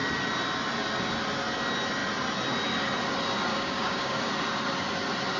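Cordless handheld leaf blower running steadily, a rush of air with a high motor whine, blowing into a wet dog's thick coat to dry it.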